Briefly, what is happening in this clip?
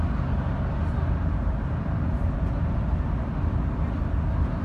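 Thomas school bus engine and road noise heard inside the cab, a steady, loud drone as the bus accelerates at highway speed.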